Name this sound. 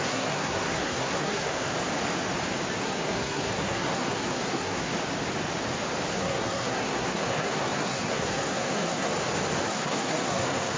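floodwater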